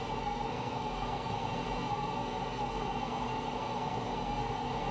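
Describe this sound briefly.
Cockpit noise of a T-45 Goshawk jet trainer in flight: the steady drone of its single Adour turbofan engine and rushing air, with a prominent mid-pitched hum that does not change.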